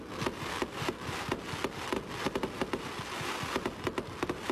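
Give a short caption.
Consumer fireworks cakes firing.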